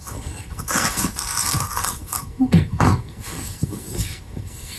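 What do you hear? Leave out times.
Scissors cutting into a T-shirt.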